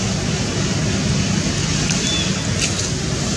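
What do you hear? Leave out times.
Steady low rumble of outdoor background noise.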